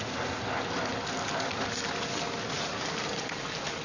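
Steady background rumble and hiss of outdoor location sound, with a faint steady hum and a single sharp click about three and a half seconds in.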